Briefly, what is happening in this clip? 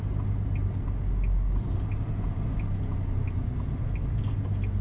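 Semi-truck tractor driving, heard from inside the cab: a steady low engine and road rumble with scattered rattles and clicks.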